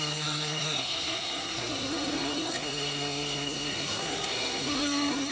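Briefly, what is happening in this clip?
CNC wood lathe running: a steady motor hum and whine over the rushing noise of the cutter shaving a spinning wooden blank. The low hum tones shift pitch a few times.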